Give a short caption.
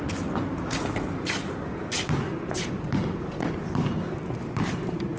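A basketball being dribbled on a concrete driveway.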